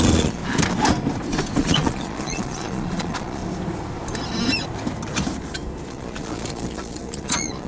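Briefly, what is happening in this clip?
Handling noises inside a parked light aircraft's cabin, engine off: scattered clicks, knocks and rustling as cockpit fittings such as the sun visor and door are touched, over a steady low hum.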